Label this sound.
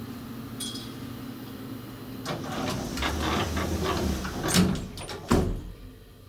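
elevator door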